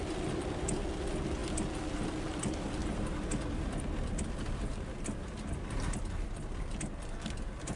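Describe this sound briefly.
Heavy rain pelting a car's windshield and roof, many sharp drop impacts ticking, over the low steady rumble of the car driving on a wet road.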